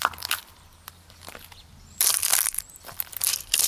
cracking walnuts underfoot
Stepping on walnuts. Tascam dr100 mkiii.
crack, cracking, crunch, crunchy, stepping, walnuts